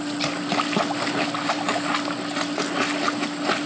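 Light, irregular splashing and water slaps as a small dog paddles in a swimming pool.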